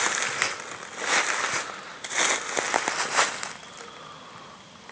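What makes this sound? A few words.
footsteps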